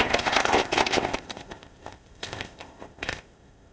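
Foil wrapper of a basketball trading-card pack crinkling as it is opened by hand: a dense crackle for about a second and a half, then a few short rustles near the end.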